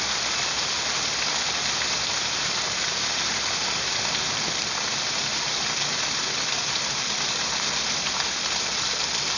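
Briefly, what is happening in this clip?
Steady rain falling on foliage and a roof, with water running off the roof edge.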